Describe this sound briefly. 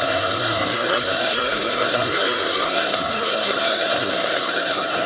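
XHDATA D-109 portable shortwave radio tuned to the WWV time station on 25 MHz.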